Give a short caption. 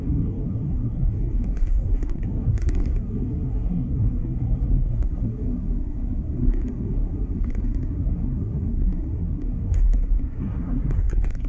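Car driving on a country road, heard from inside the cabin: a steady low rumble of engine and tyre noise, broken by scattered short knocks and rattles as the car rolls over a cracked, patched road surface.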